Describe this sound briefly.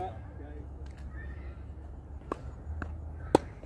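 Tennis ball being hit back and forth on a hard court.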